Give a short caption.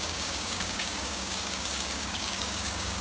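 A hailstorm: rain mixed with hail pelting down steadily on the ground, the cars and the carport roof, an even, unbroken hiss.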